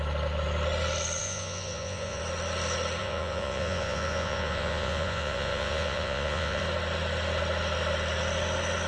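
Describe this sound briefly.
Challenger MT865C rubber-tracked tractor's Caterpillar C18 diesel engine running steadily under heavy load while pulling a reversible plough, a constant low drone.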